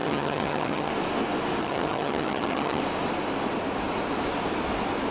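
Machine-hall noise of a running 1920 Voith water turbine and its generator: a steady, even rushing noise with a faint low hum, unchanging throughout.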